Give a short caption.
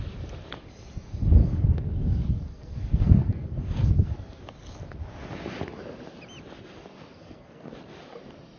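Wind gusting over the microphone above choppy loch water.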